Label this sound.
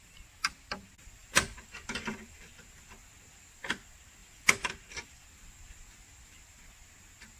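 bamboo poles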